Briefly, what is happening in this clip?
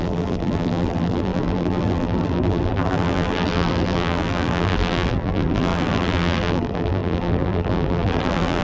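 Wind rushing and buffeting over the camera microphone during a descent under an open parachute.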